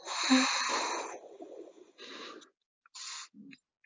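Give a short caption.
Heavy breathing close to a phone microphone: two long breaths.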